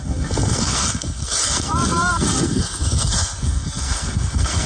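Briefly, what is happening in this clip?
Long-handled shovels chopping and scraping into dry, packed earth to dig out a field-rat burrow.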